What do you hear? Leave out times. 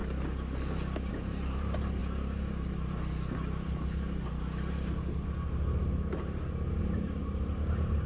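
Motor scooter engine running under load, pulling up a steep climb.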